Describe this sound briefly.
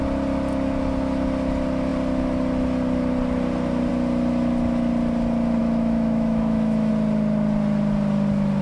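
Maserati Quattroporte Sport GTS's 4.7-litre V8 running at speed through its stock active exhaust.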